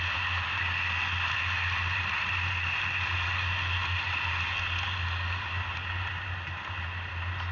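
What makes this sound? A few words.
model train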